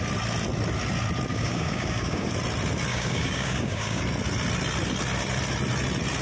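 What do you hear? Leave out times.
Mahindra Arjun 555 tractor's diesel engine running steadily under heavy load as it hauls a fully loaded trolley, hard enough that the front wheels lift.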